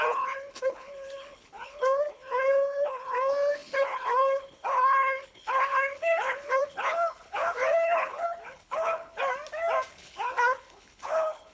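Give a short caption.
A pack of beagles baying on a rabbit's trail, several hounds' voices overlapping in a steady chorus.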